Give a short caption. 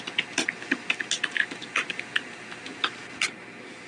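Typing on a computer keyboard.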